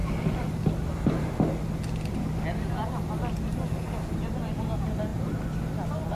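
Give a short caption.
Outdoor ambience: a steady low hum over a low rumble.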